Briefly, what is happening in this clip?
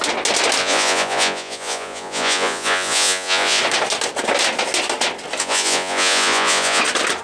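Thin sheet-metal stove chimney being rolled up by hand into a pipe: the metal sheet crinkles and crackles with a dense run of small clicks and rustles.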